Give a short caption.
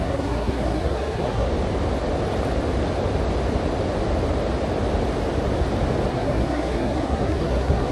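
Steady rush of a shallow river running over rocks, even and unbroken throughout.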